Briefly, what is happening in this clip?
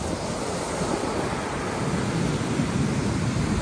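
Rough ocean surf breaking and washing up on a sandy beach, a steady roar, with wind buffeting the microphone.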